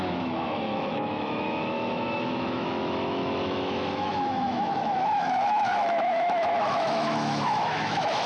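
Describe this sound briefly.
Opel Commodore GS/E's straight-six engine revving hard, its pitch rising and falling with gear changes.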